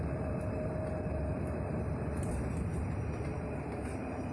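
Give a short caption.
Inside a KAMAZ electric bus under way: a steady rumble of road and tyre noise, with faint steady whining tones from the electric drive.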